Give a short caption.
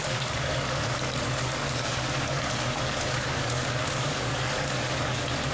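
Chicken deep-frying in hot oil.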